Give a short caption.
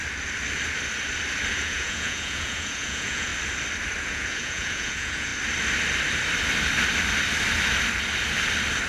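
Motorcycle riding along at road speed.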